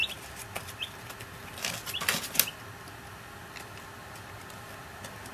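Ten-day-old chicks peeping, a few short high peeps in the first half, mixed with several light clicks from the chicks moving about the brooder box.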